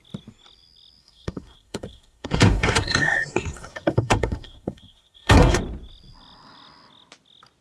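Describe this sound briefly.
A faint chirping repeats steadily throughout, with scattered light knocks.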